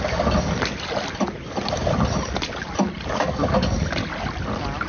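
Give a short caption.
Scattered knocks and clicks over a watery hiss.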